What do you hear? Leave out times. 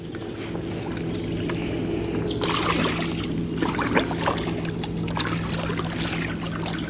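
Kayak paddling: the paddle dipping and knocking, water splashing and dripping off the blades, over a steady low hum.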